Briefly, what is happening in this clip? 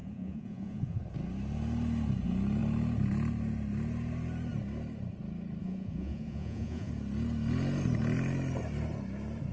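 Kawasaki Brute Force ATV engine revving up and dropping back again and again as the rider works the throttle, spinning donuts on snow. The pitch rises and falls about a dozen times.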